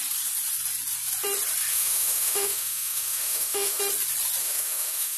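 HO-scale slot cars running on the track: a steady high hiss and whir from their small electric motors and pickup shoes on the rails.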